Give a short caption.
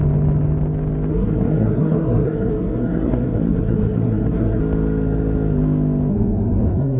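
Sport motorcycle engine at track speed, heard from a camera on the bike: the engine note climbs and falls with the throttle through the lap.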